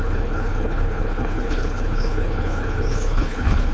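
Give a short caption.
Mercedes-Benz Citaro city bus engine idling while the bus stands still, a steady hum.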